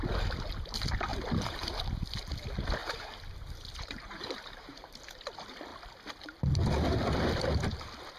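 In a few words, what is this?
kayak paddle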